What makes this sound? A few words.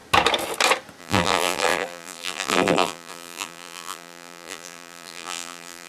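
tape runner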